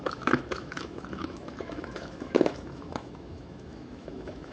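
A dog chewing a treat taken from a hand: irregular bites, several in the first second and a louder one about halfway through.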